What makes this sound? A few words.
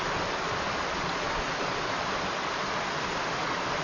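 river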